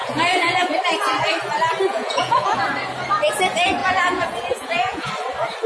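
Several people talking at once in a large indoor hall: overlapping conversational chatter with no single clear voice.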